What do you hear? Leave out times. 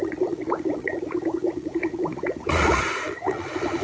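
Milk bubbling through a drinking straw as air is blown steadily into the glass, a fast continuous gurgle of popping bubbles.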